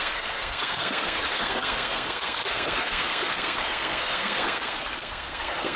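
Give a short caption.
Small waves washing and lapping over shallow sand.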